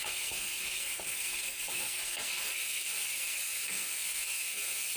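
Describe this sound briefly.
Diced bacon sizzling as it fries in a hot wok, a steady hiss, with a few light clicks and scrapes from a wooden spoon stirring it against the pan.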